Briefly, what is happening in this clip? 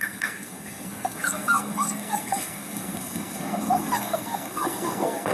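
Portuguese water dog puppies whimpering and squeaking in many short, high, wavering cries.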